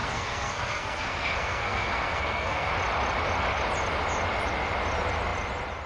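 Boeing 747's four jet engines during landing and rollout: a steady low rumble under a rushing noise, with a faint high whine, cutting off suddenly near the end.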